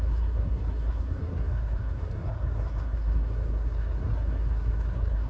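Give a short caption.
Semi truck's diesel engine and road noise while driving: a steady low rumble.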